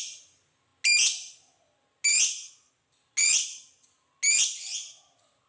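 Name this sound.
lovebird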